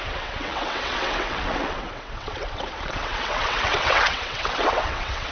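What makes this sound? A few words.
waves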